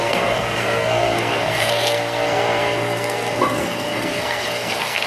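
A cloth dabs oil onto a hot iron wok, with a faint hiss and a few light knocks and scrapes. A steady low hum made of several tones runs underneath and stops just before the end.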